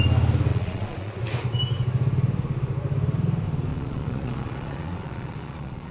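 A motor vehicle's engine running close by, a low steady drone that slowly fades away.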